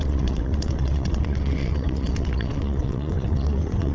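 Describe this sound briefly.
Mute swans dabbling for floating birdseed: a rapid, irregular patter of small clicks and splashes as their bills work the water surface, over a low wind rumble on the microphone.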